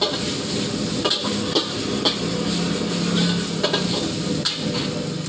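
Flat rice noodles stir-frying in a steel wok: a steady sizzle, with several sharp clanks as a metal spatula strikes and scrapes the wok.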